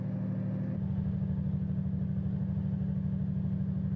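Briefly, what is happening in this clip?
Moored minesweeper's engines running with a steady low hum. The surrounding noise and the exact tone of the hum change abruptly several times where the recording is spliced.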